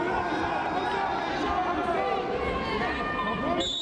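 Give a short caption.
Many voices calling out and chattering at once around a wrestling mat.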